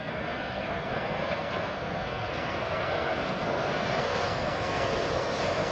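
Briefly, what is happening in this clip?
Four-engine widebody jet airliners on final approach passing low overhead.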